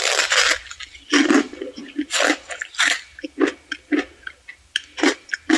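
A bite into a hard, crumbly freeze-dried ice cream sandwich, then crunchy chewing. The bite is the loudest crunch; the chews come about once or twice a second and grow fainter.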